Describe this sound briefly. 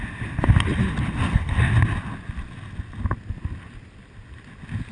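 Gusty wind buffeting the microphone over the steady rush of a high, rain-swollen river.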